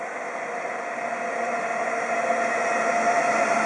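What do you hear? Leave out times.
DB Class 101 electric locomotive hauling an Intercity train, passing close by.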